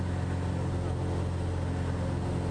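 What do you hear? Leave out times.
Cessna T-41's 210 hp six-cylinder engine and constant-speed propeller at takeoff power, heard from inside the cockpit.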